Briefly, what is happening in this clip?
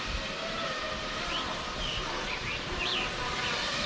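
FPV quadcopter motors buzzing and whining steadily as the drone flies low, picked up by a camera sitting on the ground.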